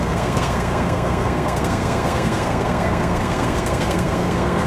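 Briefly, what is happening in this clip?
Scania N94UD double-decker bus heard from inside the passenger saloon: the diesel engine and drivetrain running under way, with a faint steady whine and intermittent rattling of the interior fittings.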